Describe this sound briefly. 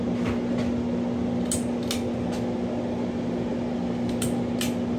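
Harbor Breeze Armitage II ceiling fan running: a steady motor hum.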